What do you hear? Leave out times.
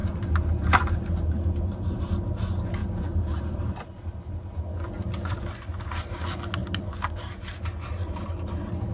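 Handling noise from a small folding DJI drone and its foam-lined plastic carry case: scattered clicks, light taps and scraping as the drone is lifted and its folding arms and propellers are moved.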